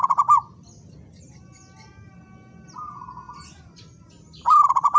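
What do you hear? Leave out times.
Zebra dove (perkutut) cooing.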